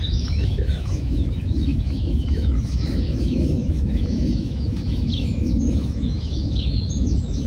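Small birds chirping and singing, many short quick notes throughout, over a steady low outdoor rumble.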